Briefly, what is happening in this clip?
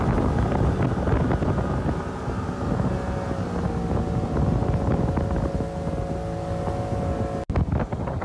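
Motorboat running at speed while towing a tube: a steady engine drone with a few held tones, over the rush of the churning wake and wind buffeting the microphone.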